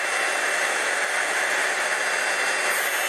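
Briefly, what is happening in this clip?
SRD drill sharpener's electric motor and cup grinding wheel running steadily, grinding the web of a drill bit to form a split point.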